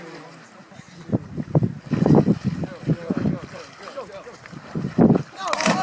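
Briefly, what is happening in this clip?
Young people's voices calling and shouting in the open, with wind rumbling on the microphone.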